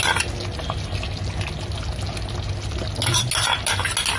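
Metal ladle scraping yogurt out of a plastic bowl into a pot of simmering curry, clinking against the bowl and the pot in a cluster of knocks at the start and again about three seconds in, with a low steady background between.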